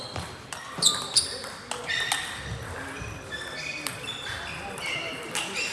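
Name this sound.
table tennis ball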